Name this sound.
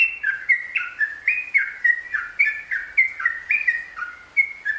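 songbird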